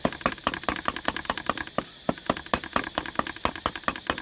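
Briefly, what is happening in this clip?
Cleaver chopping garlic on a round wooden chopping block: a few single knocks.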